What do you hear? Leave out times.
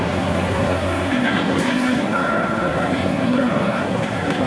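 CAT 345C hydraulic excavator's diesel engine running steadily as it digs and loads dirt into a dump truck, with a few short knocks.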